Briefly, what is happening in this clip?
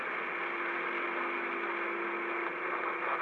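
CB radio receiver putting out steady static hiss from its speaker on an open channel.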